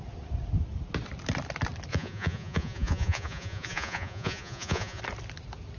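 A hand knocks and slaps the bottom of an upturned plant pot again and again, in sharp irregular knocks about twice a second, to loosen a root ball. The roots are stuck fast to the pot, so the plant does not slide out.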